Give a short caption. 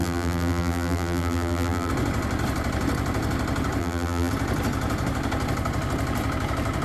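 Single-cylinder diesel engine of a walk-behind power tiller running steadily under load, its exhaust beating fast and evenly, as the rear rotary tiller churns through the soil.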